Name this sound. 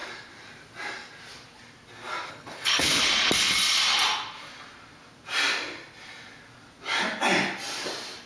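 breathing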